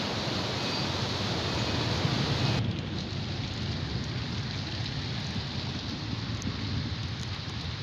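Heavy rain pouring onto a flooded street, a dense, even hiss. About three seconds in it drops suddenly to a quieter rain hiss with scattered light ticks of drops.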